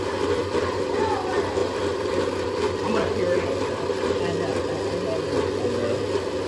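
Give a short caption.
Countertop blender running under load, puréeing thick sweet potato loosened with oat milk.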